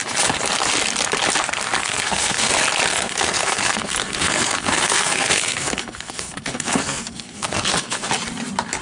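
Grey plastic mailer bag crinkling and tearing as it is pulled open and handled by hand. The crinkling is dense for about six seconds, then turns quieter, with scattered light rustles.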